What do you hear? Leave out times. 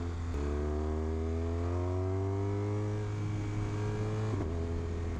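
Motorcycle engine heard from the rider's seat, accelerating up through the gears.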